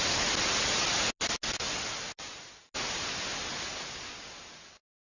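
Loud white-noise static, like a detuned TV, broken by several abrupt dropouts between about one and a half and three seconds in. It then fades a little and cuts off to dead silence about five seconds in.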